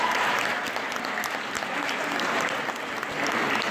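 Audience applauding: dense, steady clapping that swells near the start and again near the end.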